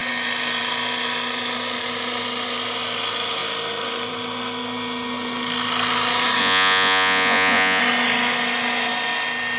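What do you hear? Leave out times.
Align T-Rex 600 radio-controlled helicopter flying: a steady whine from the rotor and drive.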